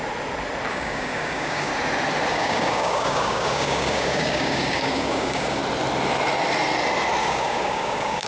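Road traffic passing: cars driving by and a concrete mixer truck going past close with a low engine hum from about three and a half seconds in. Near the end come three sharp clicks, then the sound cuts out.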